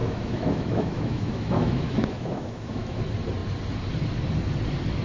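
Storm wind buffeting the microphone over a low rumble of heavy seas breaking against a ship's bow and spray washing across the deck, with louder surges near the start and about one and a half seconds in.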